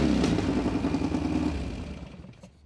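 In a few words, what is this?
motorcycle engine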